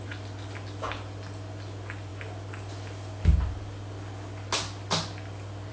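Domestic cat eating wet food from a plastic bowl: soft scattered smacking and licking ticks, a low thump about halfway through, and two sharp clicks close together a little later, over a steady low hum.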